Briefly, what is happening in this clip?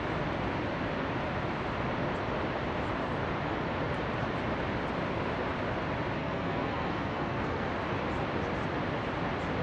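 Niagara Falls' falling water making a loud, steady rush, an even noise that does not change.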